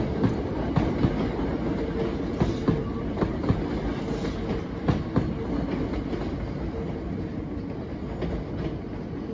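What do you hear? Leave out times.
Hankyu 7300-series electric train pulling out over pointwork, its wheels clacking over the rail joints and crossings in a run of sharp clicks above a steady rumble.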